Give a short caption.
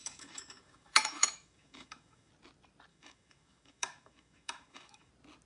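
Eating at a table: metal chopsticks clicking irregularly against plates and bowls, mixed with crunching bites.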